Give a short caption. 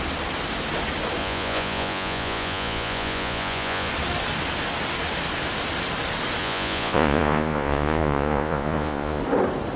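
Thunderstorm: steady heavy rain with rumbling thunder.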